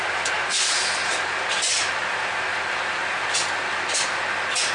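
A truck's air brake system hissing out air in about six short, sharp bursts over a steady background hiss. The last four bursts come in quick succession, a little over half a second apart.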